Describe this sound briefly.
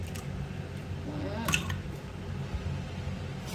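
Eggs being cracked one at a time on the rim of a small ceramic bowl: short sharp knocks of shell on china.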